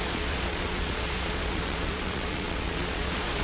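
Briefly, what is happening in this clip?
An RC plane's electric motor and propeller running at a steady throttle, heard from the plane's onboard camera, with a loud rush of wind over the microphone.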